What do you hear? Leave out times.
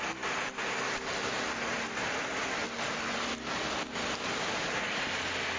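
Heavy hailstorm with rain: a dense, steady hiss of falling rain dotted with many sharp clicks of hailstones striking.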